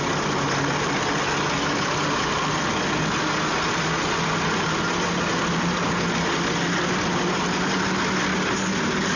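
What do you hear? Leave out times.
Diesel multiple unit's engine pulling the train along slowly.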